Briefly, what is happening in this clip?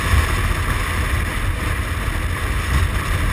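Wind buffeting the microphone over the running engine and tyre noise of a Suzuki Burgman 400 scooter riding at a steady speed.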